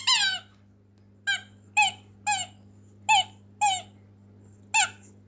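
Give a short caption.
A Pomeranian chewing an orange rubber squeaky toy, making it squeak again and again: about two dozen short, high squeaks, each dipping slightly in pitch, coming singly and in quick pairs. A low steady hum runs underneath.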